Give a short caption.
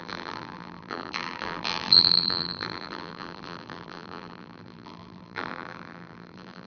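Table tennis rallies: the ball clicking back and forth off the rackets and table in quick runs, with short pauses between points. A few brief high-pitched squeaks come through, the loudest late on.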